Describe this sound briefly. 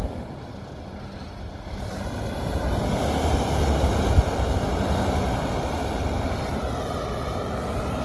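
Force Gurkha 4x4's diesel engine revving under load as the vehicle ploughs through deep snow.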